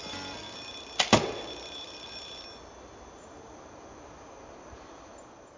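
Alarm clock ringing, with a single sharp snap about a second in as a compound bow is shot. The ringing stops about two and a half seconds in.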